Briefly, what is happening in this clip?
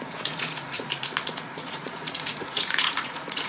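Light crinkling and scattered small clicks of protective packaging being worked off a new handbag's strap.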